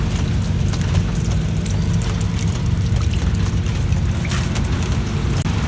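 Steady low hum with an even rushing noise over it, an outdoor background drone that holds level throughout, with a few faint ticks.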